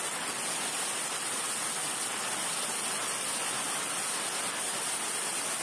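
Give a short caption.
Heavy rain pouring down steadily on roofs and pavement, a loud, even hiss with no breaks.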